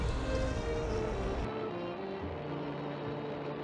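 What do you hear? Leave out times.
Motorcycle riding at speed on a motorway, recorded on board: steady engine, wind and road rumble.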